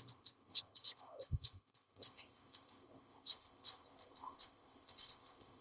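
American bushtits giving their contact calls: a quick, irregular stream of very short, thin, high-pitched notes, several per second.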